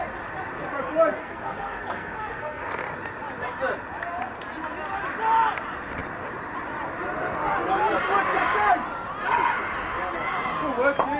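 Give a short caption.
Players and sideline spectators at a rugby league game shouting and calling during play.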